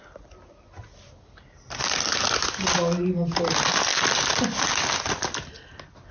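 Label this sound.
crinkling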